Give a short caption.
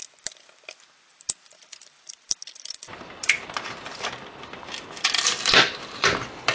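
Double-sided tape and plastic tearing as lithium 18650 cells are peeled off a laptop battery pack's plastic bottom plate: faint scattered crackles and ticks.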